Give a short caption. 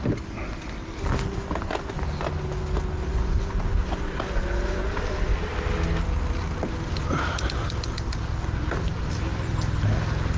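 Car engines and tyres running at low speed, as in a busy car park.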